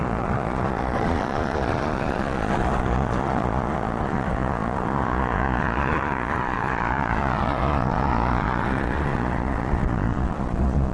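Engine noise on an airport apron: a steady rumble that swells twice, with a whine that dips in pitch and climbs again near the middle.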